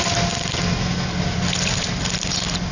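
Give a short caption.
Great tit bathing in a shallow bird bath, its wings splashing the water in short bursts.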